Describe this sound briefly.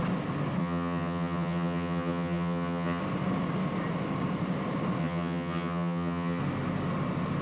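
JCB backhoe loader's diesel engine running steadily while its backhoe arm digs, with no change in pitch or level.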